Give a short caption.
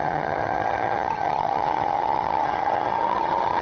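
Snowmobile engine running steadily under load as the machine ploughs through deep snow.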